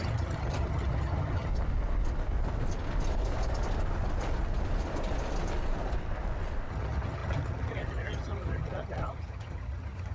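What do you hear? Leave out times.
Vehicle driving on a gravel dirt road.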